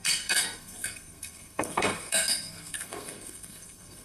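Metal spoons clinking and tapping against bowls and plates as golgappa puris are filled: a quick, irregular run of sharp clinks, some ringing briefly.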